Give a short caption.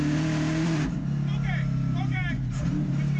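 A 1500-horsepower truck's engine revving hard, heard from inside the cabin.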